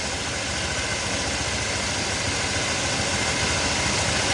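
Small scooter engine idling steadily, growing slightly louder.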